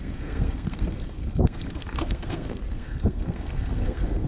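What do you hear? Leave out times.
Mountain bike riding down a rough dirt trail.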